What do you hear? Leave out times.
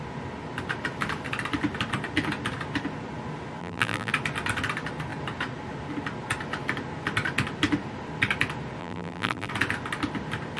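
Typing on a compact backlit computer keyboard: keys clacking in quick, uneven runs with short pauses, over a steady background hiss.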